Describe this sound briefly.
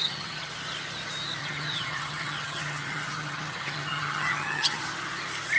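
Birds chirping and calling in short scattered notes over a steady low hum.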